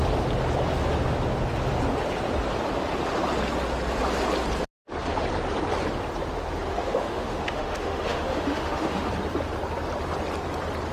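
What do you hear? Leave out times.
Rushing river water as a steady wash, with wind rumbling on the microphone.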